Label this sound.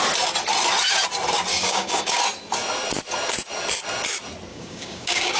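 metalworking tools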